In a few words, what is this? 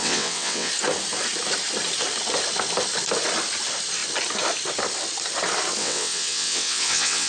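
water tap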